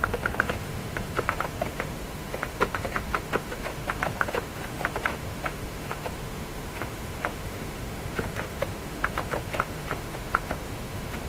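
Keys being typed on a BBC Micro computer keyboard: faint, quick clicks in irregular runs with short pauses between them, stopping about a second before the end.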